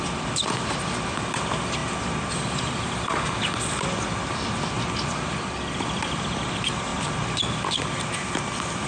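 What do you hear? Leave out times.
Tennis balls being struck and bouncing: about a dozen sharp, separate knocks spread irregularly, over a steady background hum.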